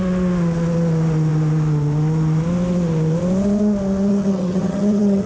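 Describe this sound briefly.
FPV racing quadcopter's motors and propellers, heard from its onboard camera.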